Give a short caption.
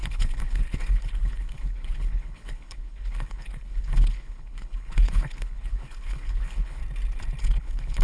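Downhill mountain bike ridden fast over a rough forest trail, heard from a helmet camera: steady wind rumble on the microphone with the rattle and knocks of the bike over bumps and roots.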